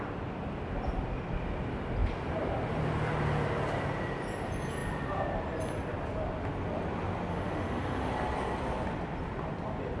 Nanzih - Metropolitan Park Station
Station exit, Traffic Noise, Sony ECM-MS907, Sony Hi-MD MZ-RH1
楠梓區 (Nanzih), 高雄市 (Kaohsiung City), 中華民國, March 2012